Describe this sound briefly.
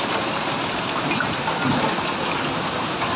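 Steady rain falling on floodwater, with scattered small drip ticks.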